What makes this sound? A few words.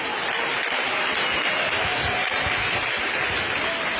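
applause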